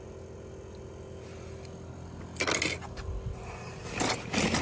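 Low steady room hum, then a sharp clack about two and a half seconds in and a few shorter rattling handling noises as small toy cars are picked up and moved.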